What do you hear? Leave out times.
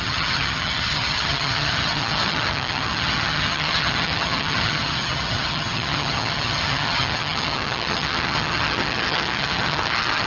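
RS-25 liquid-hydrogen/liquid-oxygen rocket engine firing steadily during a hot-fire test.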